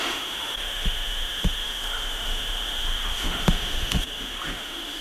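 Footsteps on dry leaf litter, with a few heavier thuds about a second in and again near three and a half and four seconds, and a couple of sharp twig-like snaps. A steady high-pitched chorus runs underneath.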